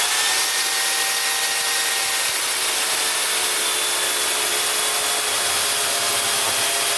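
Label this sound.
electric chainsaw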